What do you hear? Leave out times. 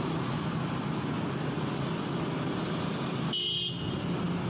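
Dense city street traffic: motorbikes, scooters and cars running past close by in a steady rumble, with a few short horn toots scattered through it.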